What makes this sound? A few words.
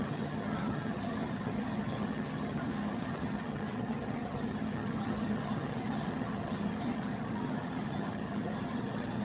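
electric motor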